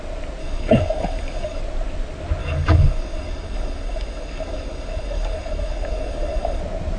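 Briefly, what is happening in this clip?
Underwater sound as picked up by an action camera in its housing: a steady droning hum.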